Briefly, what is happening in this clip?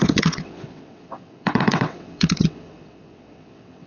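Typing on a computer keyboard: irregular runs of key clicks with a couple of short pauses, as a sentence is typed out.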